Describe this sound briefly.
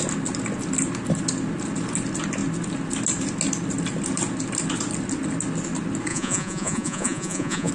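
Dog eating wet food from a bowl: quick, wet chewing and lapping clicks.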